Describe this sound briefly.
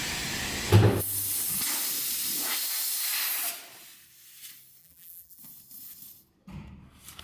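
Compressed air hissing steadily at a car tyre's valve stem on a tyre changer.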